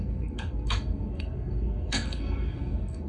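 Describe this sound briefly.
Metal spoons clinking and scraping on a plate while people eat.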